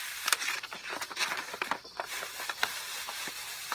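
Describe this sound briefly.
Brown paper bag rustling and scraping as a clothes iron is slid and pressed over it on carpet and the bag is lifted, drawing melted candle wax out of the pile.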